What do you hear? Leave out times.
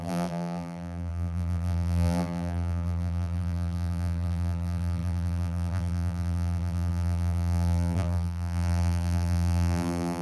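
Late-1970s Honda Gold Wing 1000cc flat-four engine in a homemade dune buggy, running at a steady low idle.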